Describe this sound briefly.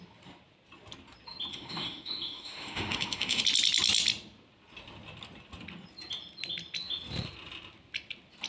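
Caged goldfinches chirping and twittering in short bursts.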